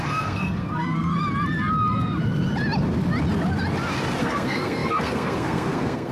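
Wind rushing steadily over the microphone of an onboard camera on a spinning amusement ride. Short, high-pitched cries and yelps from the riders come and go throughout.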